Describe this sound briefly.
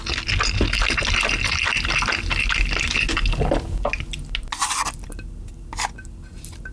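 Close-miked eating sounds: chewing and crunching of sauced fried chicken and black bean sauce noodles.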